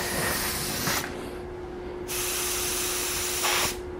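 No Name Minigun airbrush spraying paint at 25 PSI with the fluid fully open: two hisses of air, each about a second and a half long, with a short pause between.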